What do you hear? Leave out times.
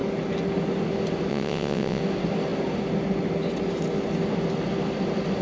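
Airbus A319 cabin noise while taxiing: a steady engine hum with a steady tone, and a few faint clicks.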